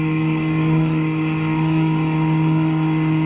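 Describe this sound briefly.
Model airplane's motor and propeller running at a steady throttle, a constant pitched hum, as heard from a camera mounted on the plane in flight.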